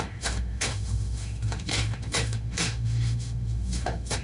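Tarot cards being handled and shuffled: a string of light, irregular card snaps and taps, with two louder ones about two and three seconds in, over a faint steady low hum.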